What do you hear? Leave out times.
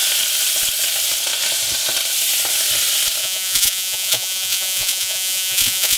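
Chopped garlic, onion and ginger sizzling loudly in hot peanut oil in a stainless steel pot. The sizzle starts suddenly as the first handful hits the oil and keeps on steadily while more is dropped in.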